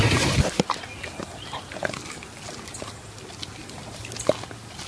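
Dog nibbling kernels off a corn cob held in a hand: scattered small crunching clicks. A loud rustling bump comes right at the start, as the dogs' faces press close to the phone.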